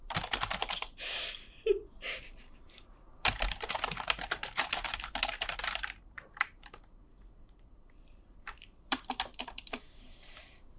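Typing on a computer keyboard: short bursts of quick key clicks, a longer dense run of rapid typing in the middle, then scattered single key taps with pauses between.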